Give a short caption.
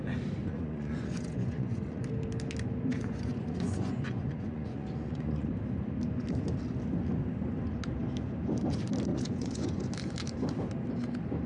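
Steady rumble of a Shinkansen bullet train's cabin at speed, with scattered crackles and clicks from a plastic bento tray and a pleated paper cup being handled.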